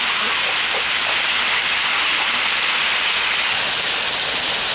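Chopped duck meat sizzling and frying in a hot metal wok: a steady hiss.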